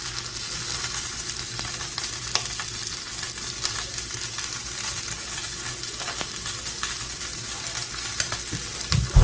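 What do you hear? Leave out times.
Dry-aged ribeye sizzling in a hot cast-iron skillet, seared on its fat edge: a steady hiss of frying fat.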